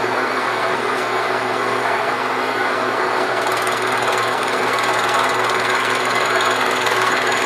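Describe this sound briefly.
A machine spindle running steadily as a tool takes metal off the dovetail surface of a cast-iron South Bend lathe part: a constant motor hum under continuous grinding noise.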